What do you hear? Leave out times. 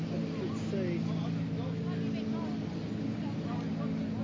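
GT race cars idling in a queue in the pit lane: a steady low engine drone.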